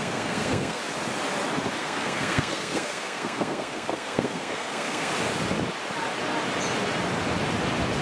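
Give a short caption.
Ocean surf breaking, a steady roar of wave noise, with wind buffeting the microphone in gusts.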